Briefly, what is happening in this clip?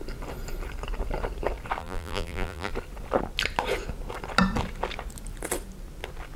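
Close-miked eating of chicken gumbo with rice: biting into and chewing the food, with irregular sharp mouth clicks and smacks throughout.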